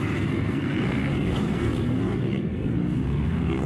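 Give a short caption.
Dirt-bike engines running on a motocross track, several overlapping at once, with their pitch rising and falling as the riders work the throttle.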